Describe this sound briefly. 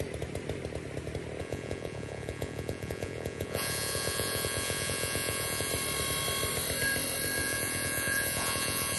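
Forest Master electric log splitter's motor and hydraulic pump running steadily with a fast even pulse.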